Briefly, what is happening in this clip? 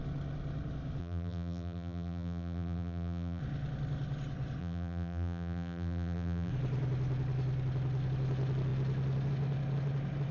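Mercedes-Benz Citaro city bus engine idling at a standstill: a loud, steady low hum.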